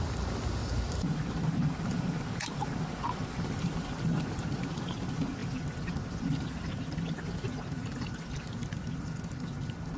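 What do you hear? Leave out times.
Duck and yam pieces cooking in a stainless steel wok, a steady sizzling and bubbling as liquid is added, with a few sharp clicks of a utensil against the pan.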